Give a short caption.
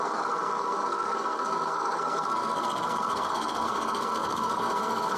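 1938 Bridgeport M-head milling machine running steadily.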